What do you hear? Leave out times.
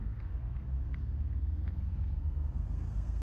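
Road traffic passing on a wet city street.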